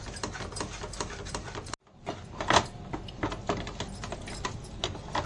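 A spoon scraping and tapping against a non-stick frying pan in quick repeated strokes, stirring a thick milk-powder and sugar-syrup mixture for peda. The sound cuts out briefly about one and a half seconds in, then the stirring goes on.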